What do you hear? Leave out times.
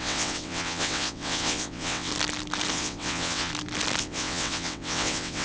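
Continuous crinkling, crackling noise with rapid uneven flutter, over a faint steady hum.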